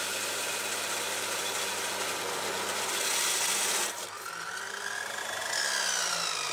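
Yamasu YMS-355A 355 mm abrasive cut-off saw grinding through a square steel tube with a harsh, hissing roar. A little over halfway the cut finishes and the grinding stops abruptly. The motor's whine is then left on its own, falling steadily in pitch as the blade spins down.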